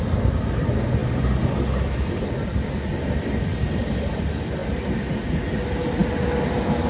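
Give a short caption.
Double-deck regional passenger train, pushed by an E464 electric locomotive at its rear, rolling past with a steady rumble of wheels on rails.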